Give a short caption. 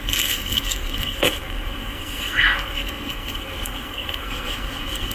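Cardboard phone carton and its paper and plastic packing being handled.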